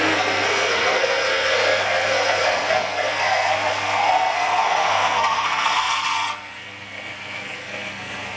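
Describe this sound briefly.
Milling machine running, its cutter boring holes into an aluminium plate: a steady mechanical cutting noise.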